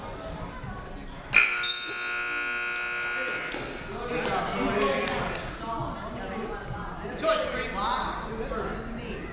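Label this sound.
buzzer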